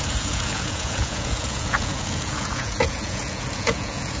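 Pancake batter and butter sizzling on a hot muurinpohja griddle pan over a fire: a steady hiss, with a few short sharp clicks.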